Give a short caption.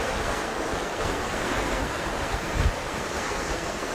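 Sea surf breaking and washing up the beach.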